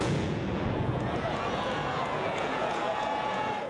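A single sharp, loud bang of a signal firework just after the start, then a steady crowd din with voices over it.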